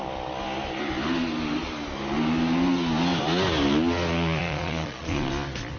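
Enduro dirt bike engine revving up and down as it is ridden over rough trail, the revs rising and falling several times and loudest in the middle.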